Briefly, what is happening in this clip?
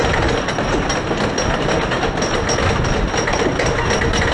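Wooden roller coaster train (Knott's GhostRider) rumbling along its wooden track.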